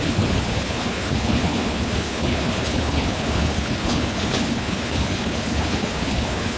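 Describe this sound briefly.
Steady rain falling, an even hiss.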